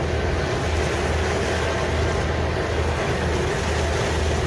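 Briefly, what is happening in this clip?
Steady harbour ambience: wind and choppy water, with a low, continuous rumble underneath.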